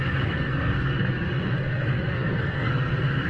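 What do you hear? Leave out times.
Race engines running and revving steadily, their pitch wavering up and down throughout.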